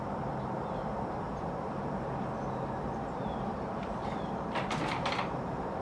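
Steady low background noise, with a quick run of three or four sharp clicks about four and a half seconds in.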